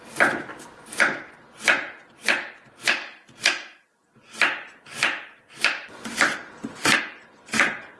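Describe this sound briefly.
Kitchen knife dicing carrot on a bamboo cutting board.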